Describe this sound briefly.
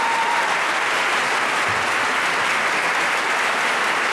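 Concert audience applauding: dense, steady clapping.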